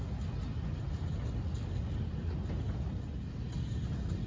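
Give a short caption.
Freight train's container wagons rolling past close by: a steady low rumble of wheels on rail with faint scattered clicks.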